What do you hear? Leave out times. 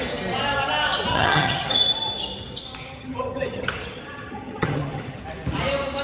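A basketball game: players shouting and calling out on the court. A few sharp knocks.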